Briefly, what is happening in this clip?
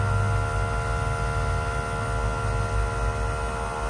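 Outin Nano portable espresso machine's 20-bar pump running with a steady hum while it pushes water through to extract a shot of espresso.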